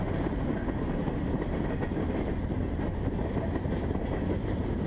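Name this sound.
freight train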